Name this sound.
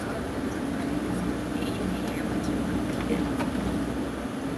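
minibus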